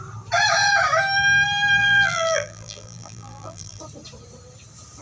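A rooster crows once, a call of about two seconds that rises at the start, holds steady, then drops away at the end.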